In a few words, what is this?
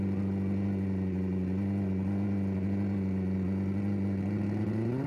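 motorcycle engine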